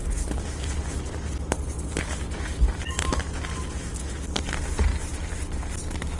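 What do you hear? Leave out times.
Soft reformed dyed gym chalk crushed and crumbled by hand, a run of dry crunches and crackles with a few sharper snaps, over a steady low hum.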